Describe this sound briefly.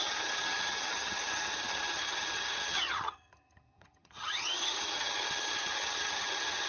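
Makita XSH04 18V brushless cordless circular saw run with no load. After a few handling clicks.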